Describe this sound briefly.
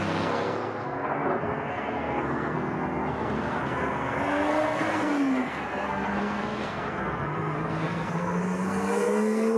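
Performance cars accelerating away one after another, each engine rising in pitch through a gear and dropping at the shift.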